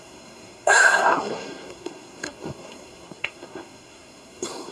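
Close-miked eating: a sudden loud wet bite into sauced chicken about a second in, fading over a moment, then a few soft chewing clicks, and a brief crockery sound near the end as a bowl is handled.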